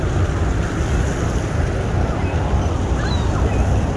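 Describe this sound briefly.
A large, distant flock of waterbirds calling: many short, overlapping cries. A steady low wind rumble on the microphone runs underneath.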